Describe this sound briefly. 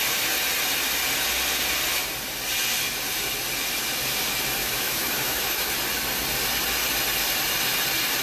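Compressed air hissing steadily as it is blown through a car's engine cooling system, forcing flush water out of the coolant reservoir in a spray.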